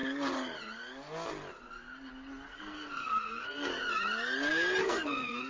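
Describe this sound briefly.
BMW M3 Competition's twin-turbo straight-six revving up and down repeatedly as the car drifts in circles, its rear tyres squealing with a wavering high tone.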